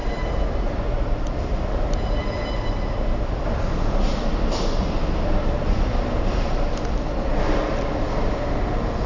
Subway T Mariatorget, West entrance. Walking around in the ticket hall.
Stockholm, Sweden